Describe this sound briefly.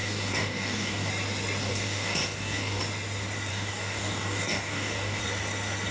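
Metal lathe running steadily while a cutting tool turns the face and bore of a disc harrow hub, with a low hum. About ten sharp metallic clicks come at uneven intervals over the top.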